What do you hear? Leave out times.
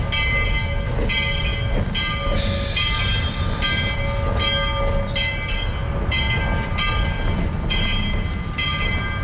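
Georgetown Loop #40, a Baldwin 2-8-0 steam locomotive, running slowly under way, heard from its cab.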